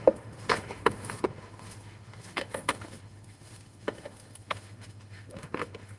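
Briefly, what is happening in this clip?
Dog shaking and biting a plastic bottle toy.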